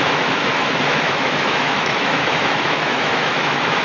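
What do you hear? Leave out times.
Pot of water at a rolling boil on a stove.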